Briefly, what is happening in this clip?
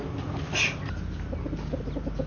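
Chickens clucking.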